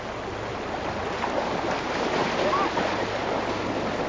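Shallow creek water rushing and splashing as several people wade through it in waders, a steady wash of water noise with faint voices in the distance.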